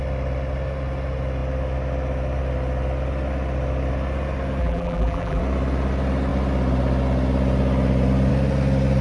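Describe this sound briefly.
Hürlimann XT-909 tractor engine running steadily under load, pulling a rotary power harrow through stubble ground.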